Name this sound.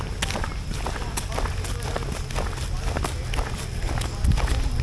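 footsteps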